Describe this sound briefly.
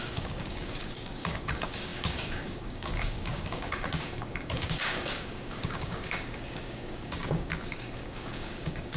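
Computer keyboard being typed on in short, irregular keystrokes, with a steady low hum underneath.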